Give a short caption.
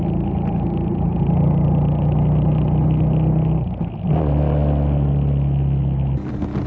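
Yamaha Bolt's air-cooled V-twin running under way through a ForceWinder full-system exhaust.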